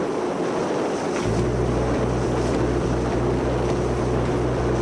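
A boat's engine running steadily under way, with wind and water noise; about one and a half seconds in, a deep low hum comes in and pulses in even steps.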